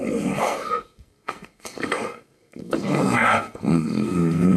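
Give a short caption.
A man's voice making non-word sounds in several short bursts with pauses between them.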